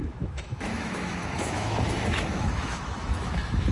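Steady outdoor noise of wind on the microphone mixed with passing road traffic, thickening about a second in.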